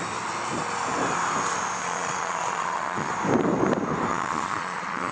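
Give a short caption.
Thin, high whine of a Parkzone UM P-51D's small electric motor and propeller, wavering up and down in pitch as the plane flies around. Wind rumbling on the microphone in gusts is the louder sound.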